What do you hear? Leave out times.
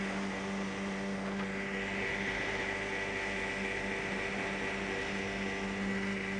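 Speedboat's outboard motor running steadily at speed, an even engine drone over the rushing hiss of water and wind.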